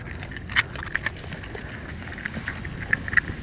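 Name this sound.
underwater clicks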